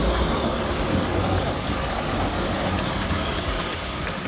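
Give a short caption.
Vintage 1970s Rivarossi HO-scale 2-8-4 Berkshire model steam locomotive running on the layout track: its electric motor and gears whir steadily with a high whine, with faint clicks from the wheels on the rails.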